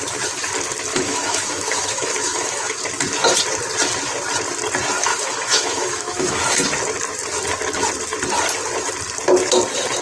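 Ginger and garlic paste sizzling in hot oil in a non-stick pot, being fried to cook off its raw taste, with a few scrapes and taps of a spatula against the pan. The sound cuts out briefly near the end.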